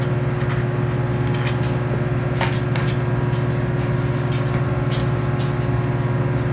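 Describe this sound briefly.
A microwave oven running with a steady low hum, its fixed higher tones above it. Over it come short clicks and scrapes as a fork scoops avocado flesh out of the skin and taps against a plastic container.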